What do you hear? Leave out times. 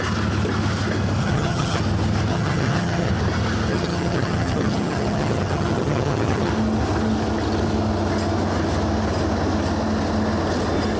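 Loaded coal hopper train rolling past close by: steady wheel and rail rumble with clicking over rail joints and a thin wheel squeal.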